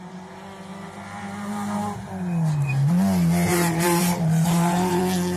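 Small hatchback rally car's engine running hard as it approaches, the revs dropping about two seconds in as it slows for the bend, then picking up again and growing loud as the car passes close by. The sound cuts off abruptly at the end.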